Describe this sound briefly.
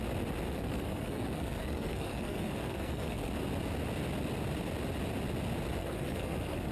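Ferrari F12berlinetta at speed on track, heard from a camera mounted outside on the car's rear deck: a loud, steady rush of wind and road noise with the car's engine running beneath it.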